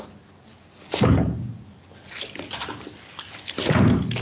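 Two dull thumps, about three seconds apart, with light clicking and rustling between them.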